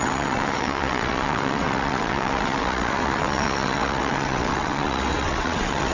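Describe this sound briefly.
Road traffic on a busy city street: a steady hum of passing cars and buses.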